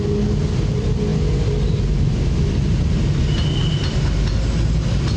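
Aipower APW 4400 pressure washer's 459 cc SUA 460 petrol engine running steadily at a constant speed, with a brief high whistle about three and a half seconds in.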